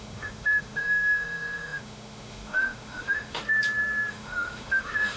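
A person whistling a tune faintly, in held notes that step up and down in pitch. Two sharp clicks come about three seconds in.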